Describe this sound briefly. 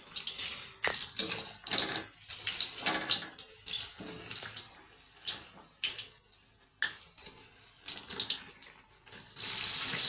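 Bread pakoras deep-frying in hot oil in an iron kadhai: the oil sizzles while a slotted metal spoon scrapes and clicks against the pan as the pakoras are turned over.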